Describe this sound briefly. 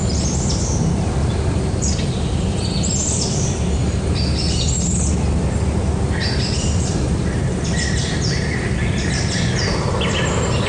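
Small birds chirping and trilling again and again in short high phrases, over a steady low background rumble.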